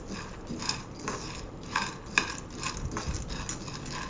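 A metal spoon stirring split roasted gram (pottukadalai) in a dry nonstick pan, lightly roasting it so it turns crisp for grinding. The dal rattles and scrapes against the pan in short strokes, about two a second.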